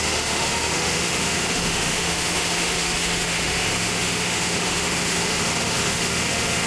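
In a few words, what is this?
tractor engine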